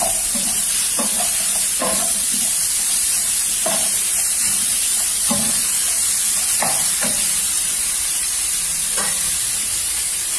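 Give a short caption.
Broccoli, carrot and yellow capsicum stir-frying in a frying pan.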